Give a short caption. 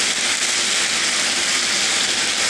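Green tomato wedges and green chillies sizzling steadily in hot oil in a frying pan while being stirred with a wooden spatula, sautéing until soft.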